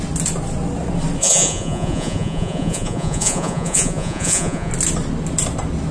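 Kitchen scissors snipping green chillies into small pieces over a plate: a series of short, sharp snips, the loudest one a little under one and a half seconds in, then quicker snips about every half second.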